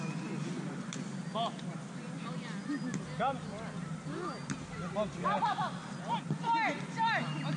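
Players' voices calling and chatting at a distance across an outdoor volleyball game, livelier in the second half, over a steady low hum, with a few sharp slaps scattered through.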